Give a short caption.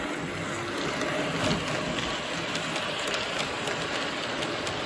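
Rivarossi model train, a BR 61 streamlined tank locomotive with Henschel-Wegmann coaches, running on model track: a steady motor hum and rumble of wheels on the rails with faint clicks, growing slightly louder as the train draws near.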